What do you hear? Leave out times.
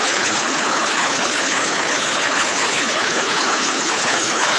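A muddy river in flood rushing over rocks and rapids: a steady, loud wash of fast-moving water.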